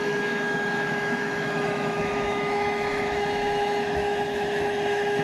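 Cordless Shark hand vacuum running steadily, its motor giving one constant whine.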